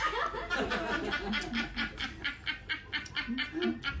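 A woman laughing hard: a long, even run of short, high cackles, about four or five a second, starting with a loud burst.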